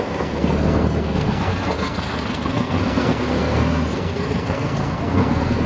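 An engine idling with a steady low hum. It is most likely the vehicle hauling the car-carrying flatbed trailer.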